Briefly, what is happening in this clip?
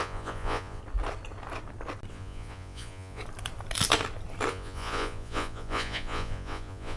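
Close-miked chewing of mutton biryani: a steady run of small wet mouth clicks and smacks, with fingers working the rice on the plate, and a few louder sharp crunches standing out.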